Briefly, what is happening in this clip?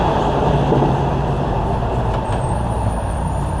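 A truck engine running in the street, gradually fading as it moves away.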